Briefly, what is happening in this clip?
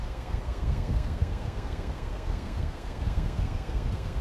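A shallow river rushing over rocks, giving a steady hiss of moving water.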